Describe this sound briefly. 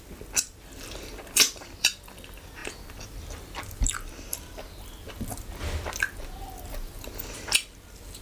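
Close-miked eating by hand: wet chewing and mouth smacking on rice and mutton curry, with many sharp irregular smacks.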